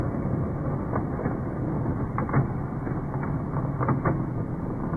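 Hornby model railway coaches rolling along the track in slow motion: a low, steady rumble with irregular sharp clicks as the wheels run over the rail joints.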